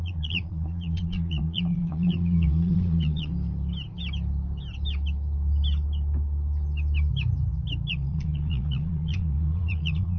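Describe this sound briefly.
Young Norfolk Grey chickens peeping: short, high cheeps in quick runs throughout, over a steady low rumble.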